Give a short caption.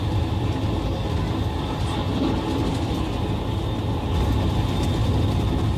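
Passenger train running along the track, heard from inside the coach.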